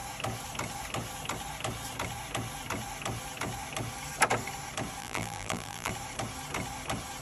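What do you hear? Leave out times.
Epson WorkForce WF-7210 inkjet printer printing onto PET film.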